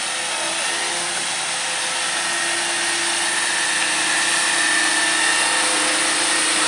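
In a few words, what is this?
truck engine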